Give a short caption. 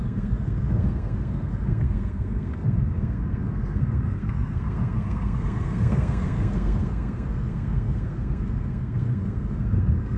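Steady road noise inside a moving car at highway speed.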